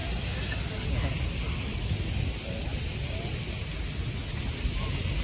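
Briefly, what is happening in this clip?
Steady outdoor city background: a fluctuating low rumble, with faint distant voices and no distinct events.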